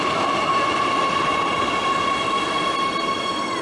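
Oslo Metro MX3000 train running alongside an underground station platform: a steady high whine of several tones over rumbling running noise, slowly getting quieter.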